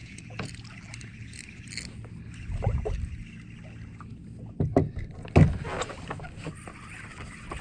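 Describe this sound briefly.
Water lapping against a plastic fishing kayak's hull while a fish is played on rod and reel.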